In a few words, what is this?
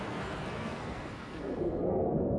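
ocean surf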